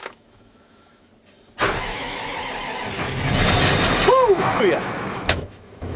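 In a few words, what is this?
combine engine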